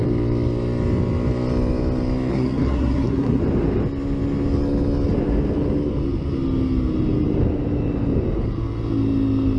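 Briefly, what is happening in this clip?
Small off-road vehicle engine, most likely an ATV, running as it rides on gravel, its pitch rising and falling with the throttle.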